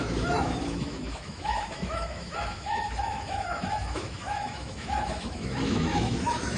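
Newborn piglets making short, repeated squeaky calls, about two a second, with a brief clatter near the end.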